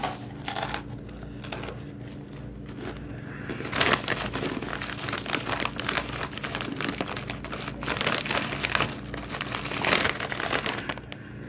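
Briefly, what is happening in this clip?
Shiny plastic Takis chip bag crinkling and rustling as it is handled and reached into. It comes in irregular bouts.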